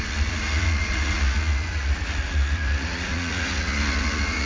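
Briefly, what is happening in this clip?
Arctic Cat 440 snowmobile's two-stroke twin engine running at a steady cruise.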